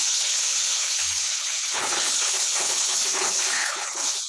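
Milk and masala sizzling in a hot kadhai, a steady hiss. From about one and a half seconds in, a steel spoon stirs and scrapes against the pan.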